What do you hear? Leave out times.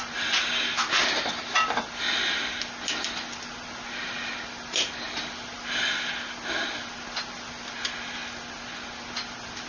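Scattered clicks, knocks and clatter of metal hand tools being picked up and put down on a workbench, with a few louder knocks, over a faint steady hum.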